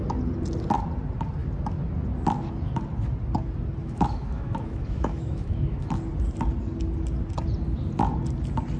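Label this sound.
clicks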